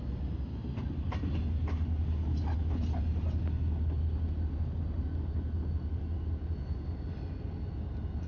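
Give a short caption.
Diesel locomotive running with a steady low drone as it moves slowly along the track.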